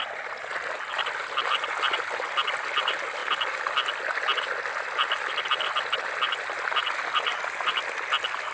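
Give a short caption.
Frog calling in rapid trains of short croaking pulses over a steady hiss.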